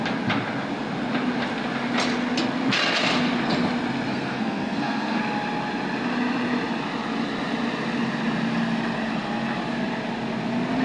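JCB tracked excavator's diesel engine running steadily with a steady hum, a few sharp metallic clanks, and a loud clatter about three seconds in.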